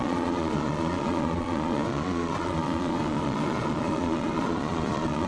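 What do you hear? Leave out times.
Motorboat engine running steadily at speed, with water rushing in the wake.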